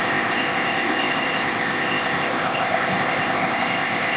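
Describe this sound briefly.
1941 Boye & Emmes engine lathe running steadily, spinning a steel nut blank with a boring bar in its bore: an even hum with several steady tones.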